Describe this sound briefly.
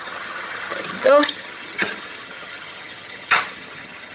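Eggs cracked into a stainless steel pan of simmering tomatoes and onions, with a wooden spoon working in the pan.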